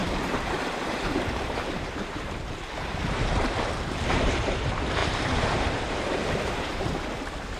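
Sea waves washing against a rocky shore, with wind rumbling on the microphone; the surf swells a little louder around the middle.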